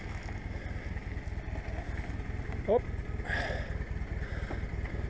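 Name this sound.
jeep engine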